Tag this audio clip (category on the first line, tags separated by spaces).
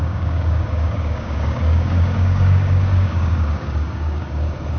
Sound effects > Vehicles
bus transportation